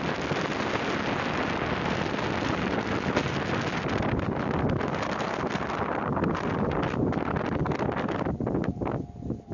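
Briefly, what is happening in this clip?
Wind buffeting the microphone.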